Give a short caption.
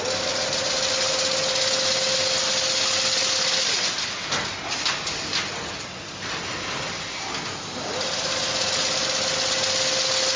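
Automatic single-wire chain link fence machine running through its weaving cycle.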